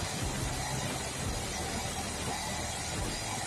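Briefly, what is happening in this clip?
Evolution sliding mitre saw cutting through a steel plate with its carbide-tipped blade: a loud, steady hissing grind that holds without a break.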